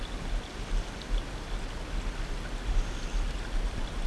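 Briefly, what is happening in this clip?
Small woodland creek trickling and splashing over rocks in a shallow riffle, a steady even rush of water with a low rumble underneath.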